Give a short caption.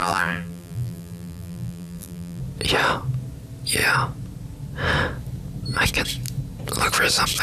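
A man whispering in several short, breathy phrases with pauses between them, over a faint steady low hum.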